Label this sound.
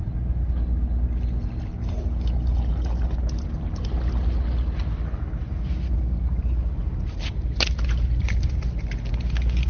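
rumble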